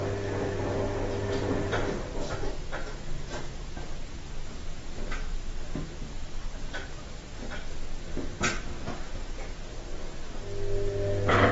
My Dining Room, Reading, UK - DIY and washing machine
We have recently been redecorating our dining room to make more space for our work things and to make it a calmer colour. I wanted us to put up a lot of shelves and the only way to mount the batons is to drill through the old plaster into the brick walls; the bricks are very strong and so we need to use the hammer drill to get into them. In this recording you can hear Mark and then me doing stints of drilling, getting up and down off the ladder, and picking screws and rawlplugs off the mantelpiece. In the background, our washing machine is churning away. A very productive morning.